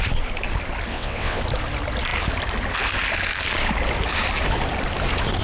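Wind rumbling on the microphone with the soft rustle of footsteps on a grassy path as the person walks.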